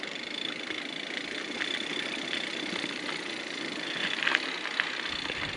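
Bicycle tyres rolling over a gravel track, with a steady high whine throughout and a run of crunching crackles about three and a half seconds in.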